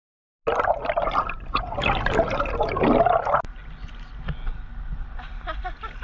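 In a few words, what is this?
water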